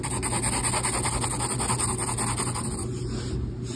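Mechanical pencil lead shading on paper, drawn with the side of the lead: fast back-and-forth hatching strokes making a rapid scratchy rasp, many strokes a second, easing off about three seconds in.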